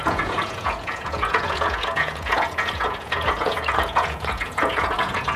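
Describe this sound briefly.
Flour-dredged lingcod pieces sizzling and bubbling in hot oil in a Bayou Classic outdoor deep fryer.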